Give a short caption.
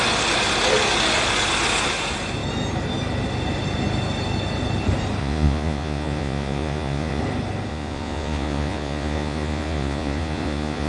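Diesel railcar idling at the platform: a steady low engine drone with hiss.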